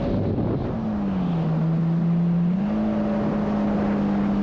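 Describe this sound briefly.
Supercharged four-cylinder engine of a Yamaha GP1800R SVHO jet ski running under way at a steady pitch, heard from on board over the rush of water and wind.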